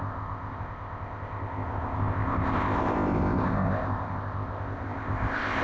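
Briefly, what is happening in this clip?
Three cars passing one after another, each a swell of tyre and road noise that rises and fades.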